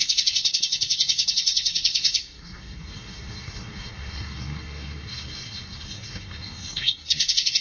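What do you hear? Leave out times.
Bar-winged prinia (ciblek) singing in full voice.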